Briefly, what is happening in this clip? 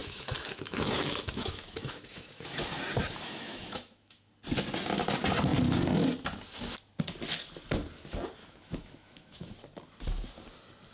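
Cardboard packaging being handled and opened: boxes and lids scraping and sliding, paper and card rustling and crinkling, with scattered small knocks.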